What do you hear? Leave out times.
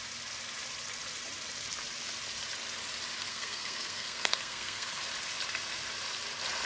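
Ground beef and Italian sausage links sizzling in hot oil in a stainless steel pan, a steady hiss as the meat just starts to cook.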